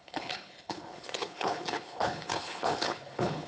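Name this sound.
hands tapping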